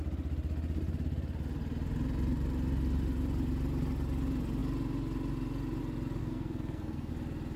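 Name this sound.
motorcycle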